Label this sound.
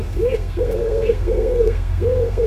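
pigeon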